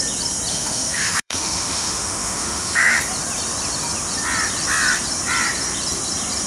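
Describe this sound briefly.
Birds calling: short calls, singly and in quick pairs, scattered through.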